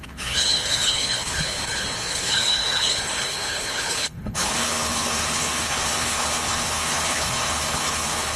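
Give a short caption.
Pressure washer running, its motor and pump whining steadily under the hiss of the spray rinsing foam off a doormat.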